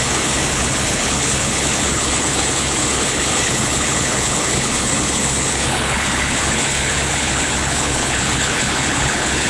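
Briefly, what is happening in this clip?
Cabin noise of a Beechcraft BE-76 Duchess on final approach.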